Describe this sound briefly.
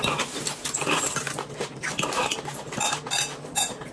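Cutlery clinking and scraping on plates during a meal: many small, irregular clicks, with chewing in between and a steady low hum beneath.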